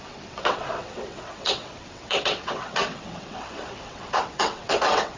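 Wallpaper template being peeled off a sheet of acrylic: a run of short, sharp paper crackles and rustles at irregular intervals, loudest near the end.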